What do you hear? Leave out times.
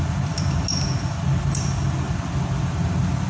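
Ball faceting machine running with a steady low hum, with scattered light metallic clinks.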